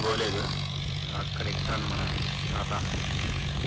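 An engine running steadily with a low, even hum, and a man's voice briefly over it at the start.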